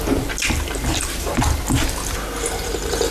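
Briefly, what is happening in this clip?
Close-miked eating sounds: chewing and wet mouth clicks and smacks of someone eating rice and curry by hand, with the squish of fingers mixing rice on a steel plate.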